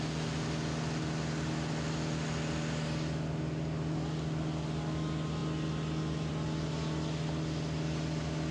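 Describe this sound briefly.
An engine running steadily at a constant speed, a droning hum that neither revs nor changes.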